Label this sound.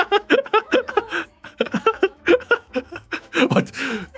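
laughter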